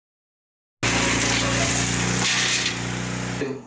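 Wheel loader's diesel engine running steadily at a constant pitch. It starts abruptly about a second in and cuts off suddenly shortly before the end.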